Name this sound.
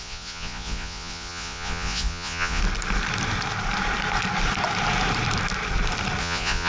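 snow sliding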